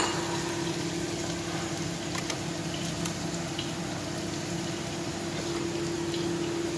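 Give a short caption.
Sliced shallots sizzling steadily as they fry in hot oil in a wok.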